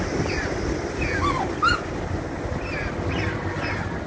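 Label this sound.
swan cygnet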